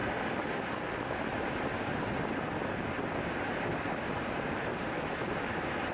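Steady rushing noise of wind on the microphone over open sea, loud and even throughout, with no distinct engine tone.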